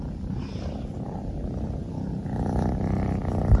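A kitten purring steadily and quietly.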